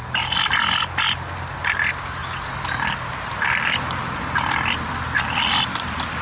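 Short, harsh bird calls repeating every second or so, mixed with sharp clicks of crane bills pecking food in a plastic bucket.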